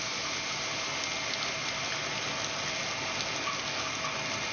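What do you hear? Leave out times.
Gold shaking table and the processing plant's machinery running steadily, a loud mechanical drone with water washing over the table deck.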